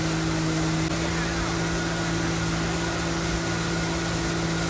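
Tow boat's engine running at a steady speed, a constant drone that rises slightly in pitch about a second in, over the steady rush of wind and churning wake water.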